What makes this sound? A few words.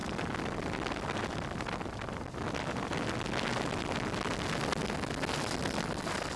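RC airplane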